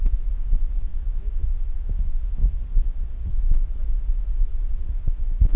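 Loud, low rumbling and uneven thudding of a camera microphone being jostled and rubbed while the camera is moved about. It cuts off suddenly at the very end.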